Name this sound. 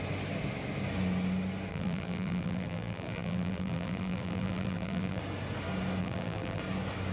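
combine harvester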